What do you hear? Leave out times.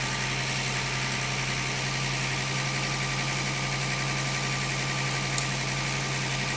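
An engine running steadily at an unchanging speed, a constant low hum with no revving.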